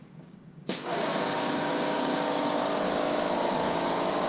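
Kranzle 1122TST electric pressure washer kicking on about a second in as the spray gun is triggered, then running steadily: the motor and pump humming under the loud hiss of the water jet.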